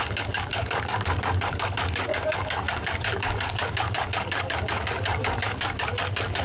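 Wire whisk beating eggs in a plastic bowl, its wires clicking against the bowl in a fast, even rhythm of about six strokes a second.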